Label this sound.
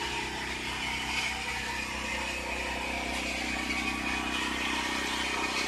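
machinery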